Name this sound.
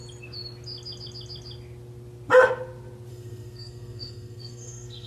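dog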